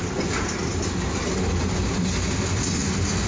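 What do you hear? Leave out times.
Freight train of loaded ethanol tank cars rolling slowly past on a line in poor repair: a steady rumble of steel wheels on rail with occasional clacks.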